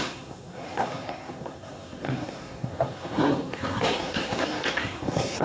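Handling noise as red plastic backing film is peeled off double-sided tape and a rubber trim strip is pressed onto a chrome trim: rustling with a few light clicks and taps.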